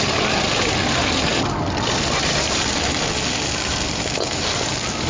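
Egg and bean sprouts sizzling hard in a hot wok as a metal ladle and spatula stir and scrape against it. The sizzle dips briefly about one and a half seconds in, and the ladle strikes the wok with one sharp clink about four seconds in.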